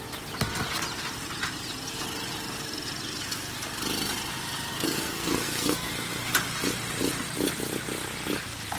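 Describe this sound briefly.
Free-range chickens.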